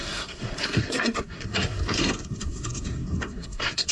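Scattered light metallic clicks and knocks as steel brake-linkage parts are handled and fitted by hand on a steam locomotive chassis, busiest in the first couple of seconds.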